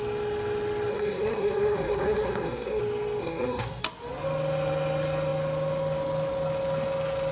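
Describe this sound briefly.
Flex-arm tapping machine running a 5/8-11 spiral-flute tap into steel, a steady motor whine with a few sharp clicks.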